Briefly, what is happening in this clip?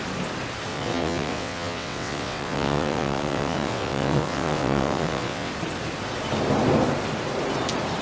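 Steady rain falling, with low rumbles of thunder swelling several times.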